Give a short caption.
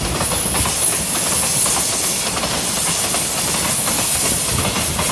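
JR Freight EF210 electric locomotive passing close by.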